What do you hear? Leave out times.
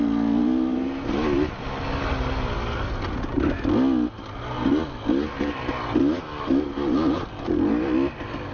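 Dirt bike engine revving up and down in repeated short bursts as it works through rocky singletrack, with rocks clattering under the tyres.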